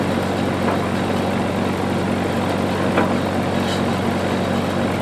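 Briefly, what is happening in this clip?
Engine running steadily at constant speed, with two light knocks.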